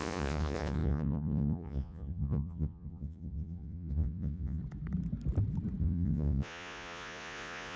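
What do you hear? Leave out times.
Clear mountain stream running over rocks, a steady rush of water.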